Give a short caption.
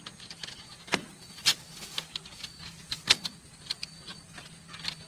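Pliers twisting wire ties around split bamboo floor slats: scattered sharp clicks, snaps and knocks of metal on bamboo.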